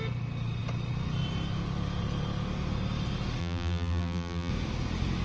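KTM Duke 200's single-cylinder engine running steadily as the motorcycle rides along; near the end the engine note rises as it accelerates.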